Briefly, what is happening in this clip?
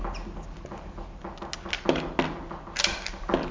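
Marker squeaking and tapping in short strokes as words are written on a glass lightboard.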